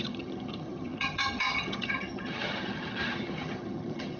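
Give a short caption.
Metal chopsticks and dishes being handled and set down on the table.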